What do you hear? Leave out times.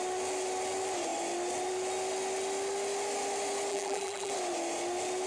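1500 W high-speed blender motor running at full speed on its nuts setting, loud and steady. Its pitch dips briefly several times as the tamper pushes the thick frozen banana and blueberry mix down onto the blades.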